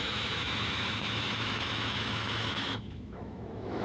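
Steady airy hiss of a long draw on a dual-18650 squonk box mod: air pulled through the atomiser while the fired coil vaporises e-liquid. It cuts off about three seconds in, and a faint, soft exhale of vapour follows near the end.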